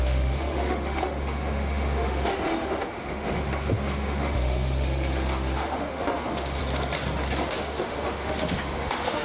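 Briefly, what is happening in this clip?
Heavy diesel engines running steadily: a Komatsu PC300LC hydraulic excavator's engine working, its note shifting.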